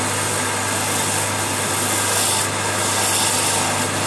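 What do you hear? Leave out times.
Electric wood lathe running with a steady motor hum while hand tools scrape and cut the spinning wooden spindle, a continuous rasping.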